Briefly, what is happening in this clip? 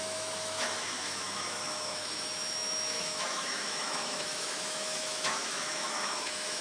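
Vacuum cleaner running steadily with a high motor whine as its floor head is pushed about over a floor and rug, with a few soft knocks along the way.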